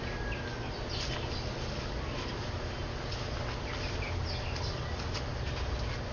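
Birds chirping in short, scattered calls over a steady low background rumble.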